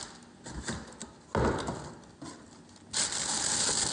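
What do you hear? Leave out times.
Brown paper and a white plastic mailer rustling, crinkling and tearing in irregular handfuls as a parcel is unwrapped by hand, with a few sharp clicks.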